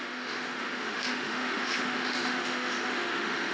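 Steady whir of an overhead electric fan with a low hum, and a couple of faint clicks from handling.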